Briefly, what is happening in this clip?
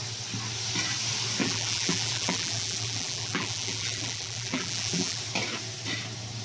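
Chopped vegetables (squash, string beans, okra with garlic and onion) sizzling in hot oil in a wok while a metal ladle stirs them, with irregular scrapes and clinks of the ladle against the pan, over a steady low hum.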